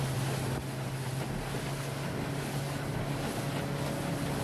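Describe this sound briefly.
A small motorboat's engine running steadily under way, with wind buffeting the microphone and water rushing past the hull.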